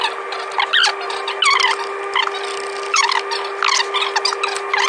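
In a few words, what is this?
squeaks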